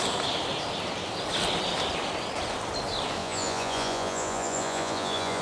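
Woodland birds giving short, high chirps here and there against a steady outdoor background hiss, with soft rustling of fabric being handled near the start.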